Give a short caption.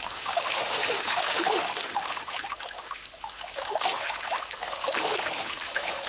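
River current babbling and trickling steadily, a continuous splashy rush of water.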